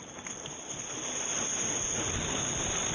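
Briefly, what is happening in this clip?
A small breaking wave surging in through shallow water, its whitewash rushing close at the microphone.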